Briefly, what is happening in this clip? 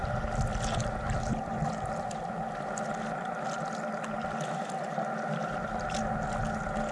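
A steady hum of several fixed tones, like a small motor, over irregular splashing and dripping water around a moving kayak.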